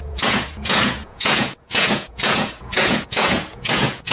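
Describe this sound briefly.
Pneumatic brad nailer firing brad nails through quarter-inch plywood into a pine frame.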